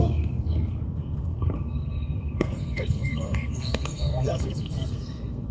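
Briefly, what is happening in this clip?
Pickleball paddles hitting a plastic ball during a doubles rally: sharp pops at uneven intervals.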